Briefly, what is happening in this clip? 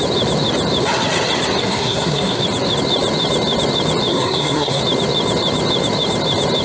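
Leonardo AW159 Wildcat HMA.2 helicopters flying by: rotor chop with a rapidly pulsing turbine whine.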